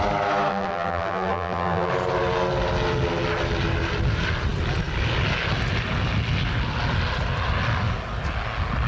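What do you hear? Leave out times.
Propeller engines of a formation of Pitts Special aerobatic biplanes droning as they fly past.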